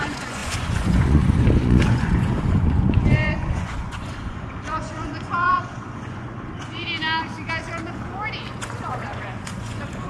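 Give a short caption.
Swimming-pool water splashing and churning as swimmers do freestyle laps, with faint voices in the background.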